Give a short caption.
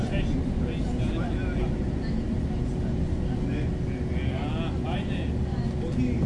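Airport apron bus driving across the apron, heard from inside the cabin.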